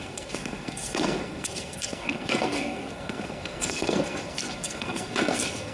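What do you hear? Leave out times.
Tennis rally.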